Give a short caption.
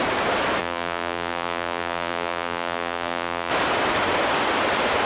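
A dense mass of striped catfish (tra) thrashing at the pond surface in a feeding frenzy as pellet feed is thrown in: a steady, unbroken hiss of countless splashes.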